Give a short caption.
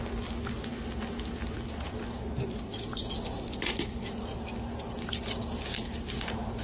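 Hands crushing soft dyed blocks into powder, making crisp, irregular crunches and crackles as the blocks break and crumble. Two crunches stand out louder than the rest.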